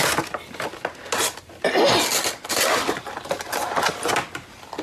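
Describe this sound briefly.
Packaging and gift items being handled: irregular bursts of rustling and crinkling.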